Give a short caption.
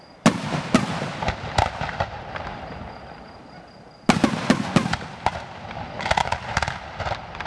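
Fireworks display: aerial shells bursting in a steady volley.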